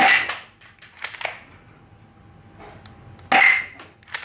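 Manually cocked spring-powered alloy toy Glock 18 pistol firing twice, about three seconds apart, each shot a sharp snap. About a second after each shot come two lighter clicks as the slide is racked back and pushed forward by hand to cock it again.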